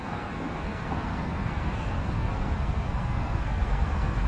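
Wind rumbling and buffeting on the microphone over a steady outdoor roar, growing a little louder toward the end.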